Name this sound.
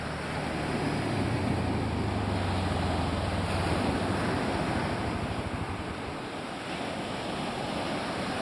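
ocean surf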